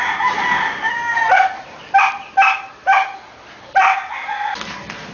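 A shepherd-type dog barking in a wire cage, about five sharp barks in the second half-plus, the last one drawn out a little longer. Before the barks a rooster crows once, a single call of about a second.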